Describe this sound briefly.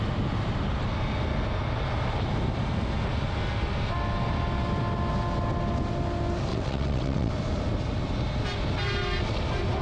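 Heavy wind noise on a motorcycle-mounted camera at highway speed.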